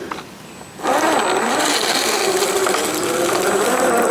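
Axial SCX10 II scale RC crawler's electric motor and gear drivetrain whining as it crawls over rocks, the pitch rising and falling with the throttle. The sound drops out briefly about half a second in, then picks up again.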